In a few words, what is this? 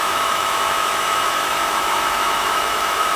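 outboard motor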